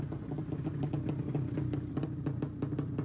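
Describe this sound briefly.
Drag-race motorcycle engines running loud and revving up and down several times, the pitch rising and falling with each rev.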